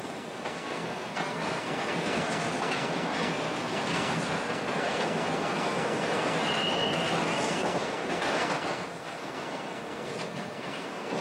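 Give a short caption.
Chicago L rapid transit train running on the elevated Loop tracks, its wheels clattering over rail joints and switches.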